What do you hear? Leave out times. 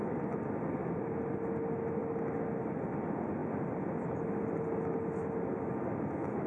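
Airbus A320 cabin noise during the descent on approach with flaps extended: a steady rush of airflow and engine noise, with a constant mid-pitched hum running through it.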